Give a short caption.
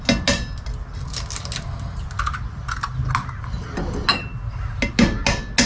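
Eggs being tapped and cracked against a stainless steel mixing bowl: a series of sharp taps and knocks, several leaving a short metallic ring.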